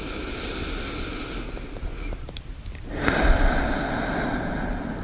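A person's slow, deep breathing in a yoga resting pose: two long, soft breaths, the second, about three seconds in, louder than the first.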